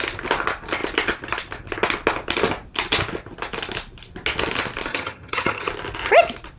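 Plastic water bottle crinkling and crackling in quick irregular bursts as a small dog chews it and pushes it about with its mouth. Near the end there is one short, loud, high squeak that rises and falls.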